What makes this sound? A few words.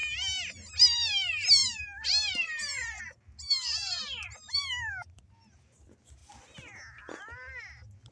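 kitten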